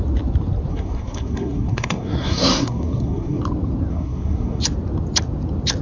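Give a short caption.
Soft scraping and crunching of a pipe tool working the tobacco in a pipe bowl.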